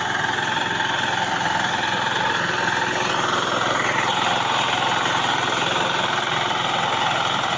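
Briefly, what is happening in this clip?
The 6 hp single-cylinder diesel engine of a walk-behind reaper runs steadily under load as the machine cuts standing grain.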